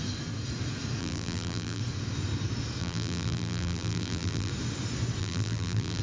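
Double-stack intermodal freight cars rolling past at speed: a steady rumble of steel wheels on rail.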